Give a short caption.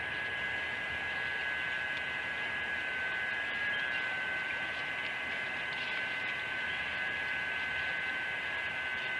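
A steady high-pitched electrical hum with a hiss over it, holding unchanged throughout.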